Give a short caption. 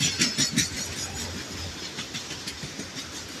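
Autorack freight cars rolling past, their steel wheels clacking over the rail joints in a quick rhythm.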